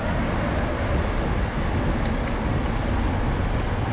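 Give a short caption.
Steady road and wind rush from a bicycle-mounted camera on a mountain road.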